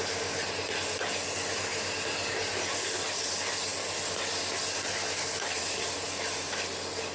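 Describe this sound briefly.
A metal spoon stirring and scraping thick radish halwa in an aluminium kadai, with irregular sharp clicks as it knocks the pan. The mixture sizzles steadily in the pan as it is stirred and cooked down until it turns thick.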